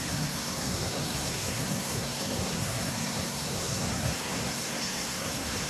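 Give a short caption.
Sun Joe electric pressure washer running under load: its motor hums steadily beneath the hiss of a 25-degree nozzle's high-pressure water jet blasting a car wheel and the gravel around it.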